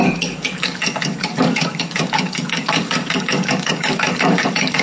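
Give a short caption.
Eggs being beaten by hand in a bowl.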